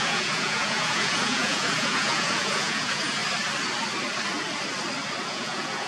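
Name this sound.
ambient noise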